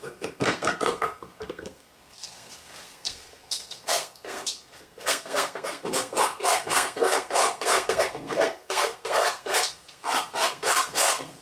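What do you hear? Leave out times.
Palette knife scraping and spreading paint across a canvas in quick, repeated rasping strokes.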